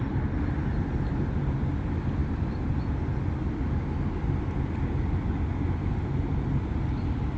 Martin-Luther-King-Straße, Bonn, Deutschland - Freight trains at the Rhine
Every few minutes, the on and off swelling sound of freight trains or large cargo ships breaks through the riverside atmosphere on the Rhine and occupies the listening space.
Nordrhein-Westfalen, Deutschland, 29 April 2010, 12:00